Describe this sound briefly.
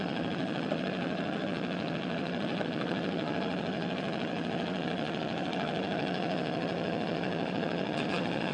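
An engine running steadily at an even idle, a constant unchanging drone, with a few faint clicks over it.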